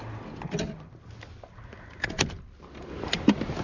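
A few sharp clicks and knocks of fishing gear handled against a plastic kayak hull while a crappie is swung aboard and unhooked, coming in small clusters about a second in, around two and a half seconds in, and near the end.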